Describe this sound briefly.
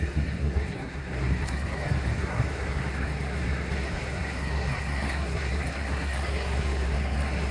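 Heavy diesel engine running steadily at a constant speed.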